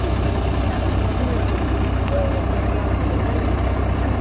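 A heavy engine idling steadily, a constant low rumble, with faint voices over it.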